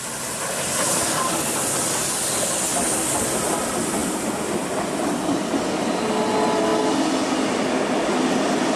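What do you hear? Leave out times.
NSWGR AD60 Beyer-Garratt steam locomotive 6029 approaching and passing close with its train.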